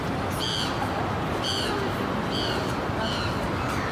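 A bird giving short, sharp calls about once a second at uneven intervals, each call dropping slightly in pitch, over a steady low background rumble.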